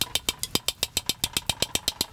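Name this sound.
hammer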